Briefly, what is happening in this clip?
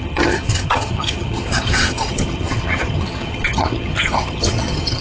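Close-up chewing and biting of stir-fried instant noodles with chicken and fried egg, with many small irregular mouth clicks and smacks.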